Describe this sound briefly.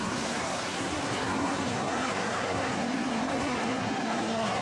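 A pack of hobby stock race cars racing on a dirt oval, their engines running hard together in a loud, steady mass of sound, with pitch rising and falling as they go through the turns.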